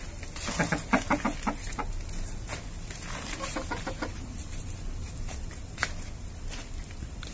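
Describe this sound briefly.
Domestic hens clucking faintly in three short bouts of quick clucks, with scattered sharp ticks in between.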